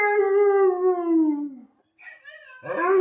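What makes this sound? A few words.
dog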